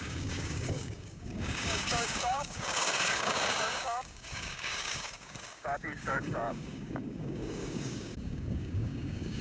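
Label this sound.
wind, skis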